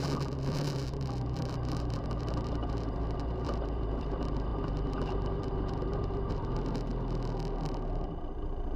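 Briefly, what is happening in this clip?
ATV engine running steadily under way on a rough dirt trail, with constant knocking and rattling as it jolts over the ground.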